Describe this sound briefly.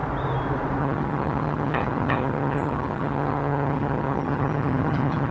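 Steady road traffic rumble with a low engine hum that comes and goes, and a few short, high bird chirps over it.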